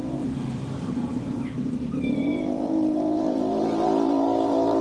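Yamaha R25's 250 cc parallel-twin engine running, its revs rising about halfway through and then holding steady.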